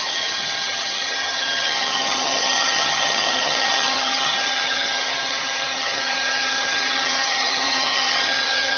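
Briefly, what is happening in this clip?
Handheld hair dryer blowing steadily while drying long hair, a constant rushing noise with a motor hum.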